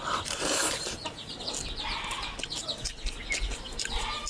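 Close-up eating sounds of puri and curry being chewed, with wet mouth clicks and lip smacks, over chickens clucking in the background.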